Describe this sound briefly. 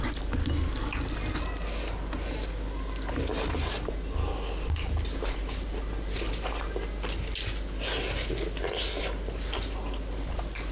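Close-up eating sounds of rice and fish curry eaten by hand: fingers squelching through the wet rice on a steel plate, with chewing and lip smacks and many short wet clicks.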